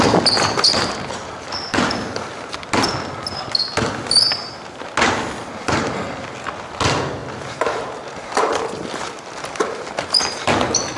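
A basketball being dribbled on a hardwood gym floor, about one bounce a second, with short sneaker squeaks on the floor near the start, in the middle and near the end.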